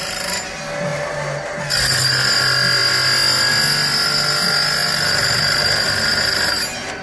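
An Oregon automatic saw-chain grinder's abrasive wheel is grinding the chain's cutters with a steady high hiss. The grind breaks off about half a second in while the machine indexes to the next cutter. It resumes more loudly about a second later, runs for about five seconds and stops near the end.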